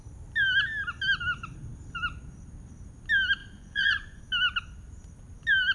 Soundscapes > Nature
Toucans calling
Two toucans are calling in La Fortuna, Costa Rica. Recorded with an Olympus LS-14.
bird, birds, birdsong, caribbean, field-recording, singing, toucan, toucans